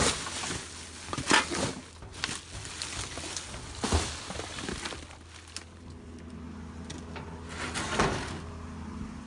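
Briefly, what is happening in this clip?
Plastic garbage bags and rubbish being rummaged through and shoved about, crinkling and crackling in irregular bursts, over a steady low hum.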